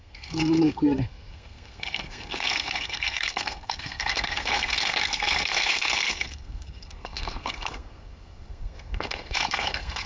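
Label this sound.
tackle box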